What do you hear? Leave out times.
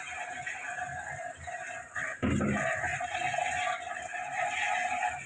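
Kitchen tap running into a sink while things are washed by hand under it.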